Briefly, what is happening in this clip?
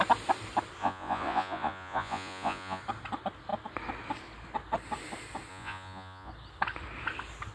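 A flock of hens clucking.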